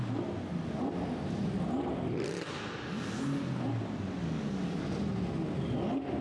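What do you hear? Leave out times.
Several tuned high-performance cars revving their engines inside a large hangar.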